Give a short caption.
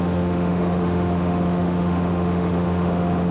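A Cessna 172's four-cylinder Lycoming engine and propeller droning steadily in flight, heard from inside the cabin. A low, even hum runs under a broad hiss of propeller and air noise.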